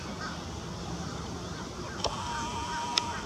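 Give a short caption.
Outdoor ambience with a steady low background, faint chirps from small birds and scattered light ticks.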